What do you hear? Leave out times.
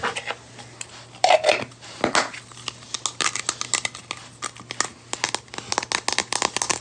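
Plastic crinkling and crackling as plastic slime tubs and a plastic bag are handled, with dense clicks and a few louder knocks.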